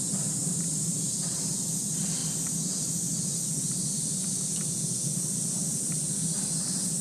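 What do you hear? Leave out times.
Steady high hiss with a low hum beneath it, unchanging throughout, with a few faint ticks; no call from the chimpanzees stands out.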